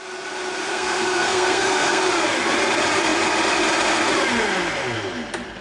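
Vitamix blender motor running at high speed, blending a fruit-and-spinach smoothie. About four seconds in it is turned down and off, and its whine falls in pitch as the motor spins down, with a click near the end.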